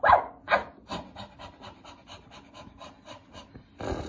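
Quick panting breaths like a dog's, loud at first, then fading and speeding up to about four a second. A steady noise sets in near the end.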